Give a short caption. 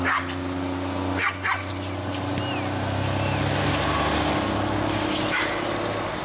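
A dog barking in short, sharp barks, about seven in all.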